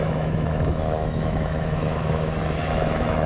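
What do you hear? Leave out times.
Eurocopter Tiger attack helicopter flying overhead, its rotor beat and twin turboshaft engines loud and continuous, the pitch wavering slightly up and down as it banks and turns.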